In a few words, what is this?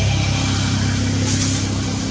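vehicle engine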